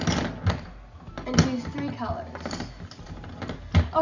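Colored pencils clattering against each other and against a hard plastic bin lid as they are shuffled around by hand, a quick run of rattling clicks at the start and a single sharper click about one and a half seconds in.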